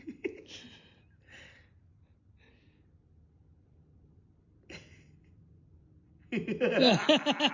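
A few short breathy voice sounds and a brief knock while a Jenga block is eased out, then loud laughter bursts out near the end.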